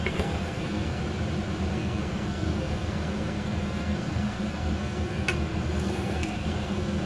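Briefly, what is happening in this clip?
Steady low kitchen hum with a few light clicks of a ladle against the steel pot and bowl as thick kheer is ladled out.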